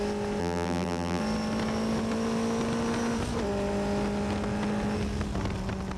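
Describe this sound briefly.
On-board sound of a 1960 Cooper T53 Lowline's engine at racing revs, its pitch climbing hard and dropping back at each gear change as the car accelerates. Wind and road noise rush over the open cockpit throughout.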